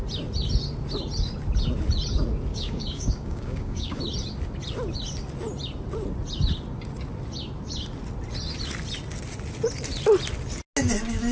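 Small birds chirping over and over, about two short high calls a second, over a low rumble like wind on the microphone. There is one short, loud sharp sound near the end.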